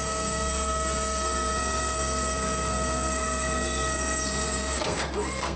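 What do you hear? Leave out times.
Electric-over-hydraulic pump of a truck-mounted service crane running with a steady hum and whine as the boom is raised by wireless remote.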